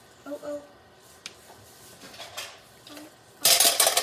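A plastic grocery bag full of popcorn crinkles and rustles in a quick run of sharp crackles lasting under a second, near the end.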